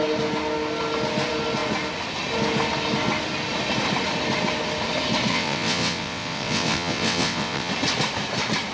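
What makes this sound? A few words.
train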